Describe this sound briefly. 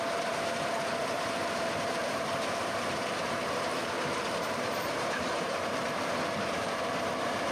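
John Deere 6210R tractor's six-cylinder engine running steadily under load as it drives a Claas Quadrant 2100 large square baler, with the baler's mechanism working as it bales straw.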